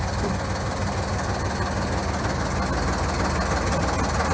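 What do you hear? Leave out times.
Ruston & Hornsby 4wDM narrow-gauge diesel locomotive's engine running with a steady low note, growing slightly louder.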